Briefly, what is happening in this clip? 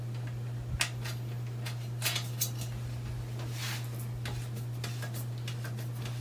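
Scattered light clicks and knocks.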